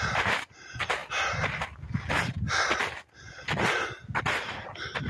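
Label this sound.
footsteps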